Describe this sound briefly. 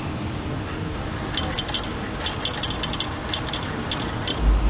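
Keys jangling in repeated bursts over steady vehicle noise with a low rumble, as in a moving car.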